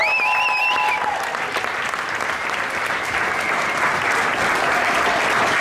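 Audience applauding, with a shrill whistle from the crowd that rises sharply and wavers for about a second at the start.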